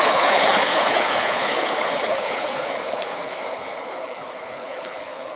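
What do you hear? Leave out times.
British Rail Class 150 Sprinter diesel multiple unit pulling away from a station.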